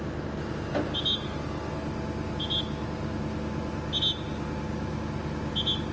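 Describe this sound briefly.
Aerial ladder fire truck running.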